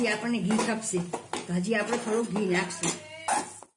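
A metal spoon scraping and knocking against a metal pan while stirring coarse flour roasting in ghee. It makes a busy run of clicks and scrapes that cuts off abruptly just before the end.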